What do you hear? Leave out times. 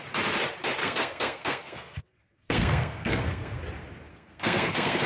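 Loud bursts of automatic small-arms fire, shot after shot in quick runs.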